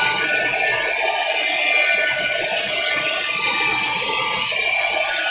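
Handheld craft heat tool running steadily, its fan blowing hot air over wet varnish on paper: an even rushing whir with a few faint steady tones in it.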